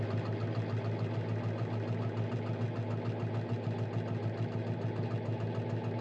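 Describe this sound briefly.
APQS George sit-down longarm quilting machine stitching at a steady speed: an even motor hum with the needle's fast, regular stitching rhythm.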